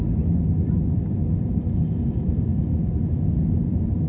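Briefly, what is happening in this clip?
Steady low rumble of engine and airflow noise inside an airliner cabin during the climb after takeoff.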